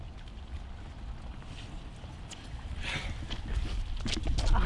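Wind buffeting the microphone: a low rumble that grows louder in the second half, with faint voices.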